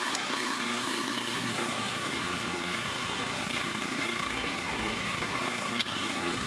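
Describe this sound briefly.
Engine of a Central Machinery backhoe running steadily while its hydraulic bucket digs out around a tree stump.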